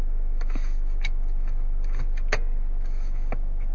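Steady low hum of the Dodge Dart's 2.0-litre Tigershark four-cylinder idling, heard inside the cabin, with a few light clicks.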